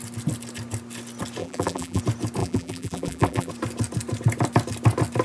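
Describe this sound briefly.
Wooden pestle crushing soft boiled azuki beans in a stainless steel mesh strainer.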